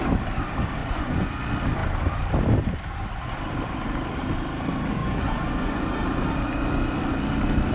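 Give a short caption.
A vehicle's engine running steadily while driving along a rough dirt road, mixed with tyre and road rumble and some wind on the microphone.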